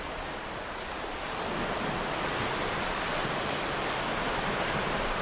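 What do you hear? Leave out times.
Ocean surf.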